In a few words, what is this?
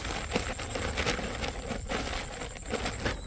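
plastic bag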